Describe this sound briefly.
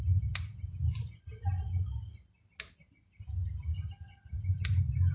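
Scissors snipping thin bonsai branches.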